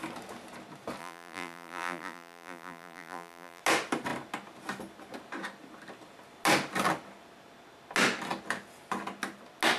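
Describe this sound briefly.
Plastic snap clips of a Dell Studio 1558 laptop's palmrest clicking loose as it is pried off by hand, with irregular sharp clicks and knocks of plastic parts being handled; a handful of the snaps are much louder than the rest.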